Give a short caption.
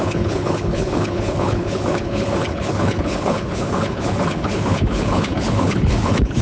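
Ruida RD-12/22-100A high-speed paper cup forming machine running.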